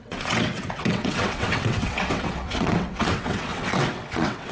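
Black plastic wrapping and packing tape being slit with a knife and ripped off a parcel: a run of sharp crackling rips, irregular at about two a second, with plastic rustling in between.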